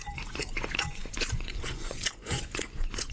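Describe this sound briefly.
Close-miked eating of saucy noodles: loud slurps and wet chewing with many small mouth clicks and smacks.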